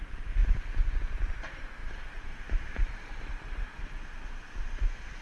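Wind buffeting the microphone of a bicycle-mounted camera while riding, an uneven low rumble over a steady hiss of moving air and road noise.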